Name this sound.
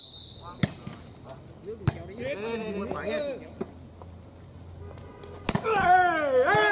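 whistle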